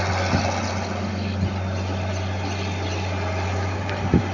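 Diesel engine of a Fiat-Hitachi wheeled excavator running steadily while the machine swings a loaded bucket of sand, with a single knock near the end.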